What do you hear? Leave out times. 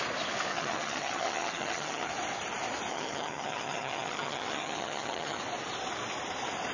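Water running steadily down a small rock-lined garden stream fed by a little waterfall, an even rushing and splashing.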